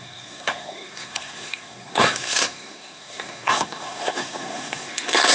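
Soft knocks and rustles of things being handled in a cardboard box, then, about five seconds in, the loud crinkling of a plastic bag holding the cable and rear camera as it is picked up.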